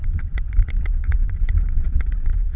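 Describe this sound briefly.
Inside a vehicle's cabin at low speed: a steady low rumble of engine and tyres, with frequent small clicks and knocks from the vehicle rolling over a rough dirt lot.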